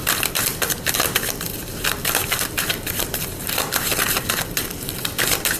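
Tarot cards shuffled by hand: a continuous, irregular run of quick soft clicks and rustles of card against card.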